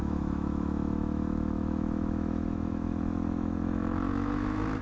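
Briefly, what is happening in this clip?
Suzuki DRZ400SM supermoto's single-cylinder four-stroke engine running under way, ridiculously loud.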